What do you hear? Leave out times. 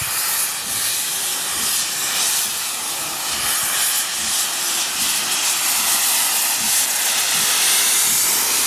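Steam locomotive pulling past with its cylinder drain cocks open, a loud steady hiss of steam.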